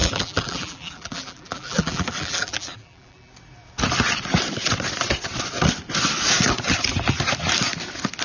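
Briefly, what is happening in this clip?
Cardboard Panini Prizm blaster box being torn open and its foil card packs pulled out and handled.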